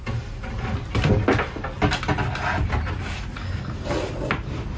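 A plywood panel being pushed and shuffled into place in a cabinet frame: a loud wooden knock at the start, then a run of irregular knocks, taps and scrapes of wood on wood.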